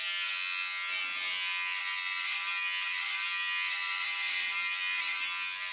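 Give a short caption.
Cordless electric hair clippers buzzing steadily as they are run through a man's hair, with small irregular changes in the buzz as the blades work through it.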